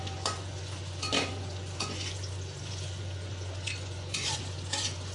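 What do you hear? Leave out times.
Sliced shallots sizzling as they sauté in oil in a steel wok, with a metal spatula scraping and clacking against the pan many times as they are stirred. A steady low hum runs underneath.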